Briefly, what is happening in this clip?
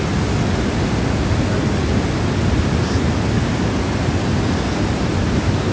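Steady wind rushing over a phone's microphone, an even roar heaviest in the low end, with no breaks.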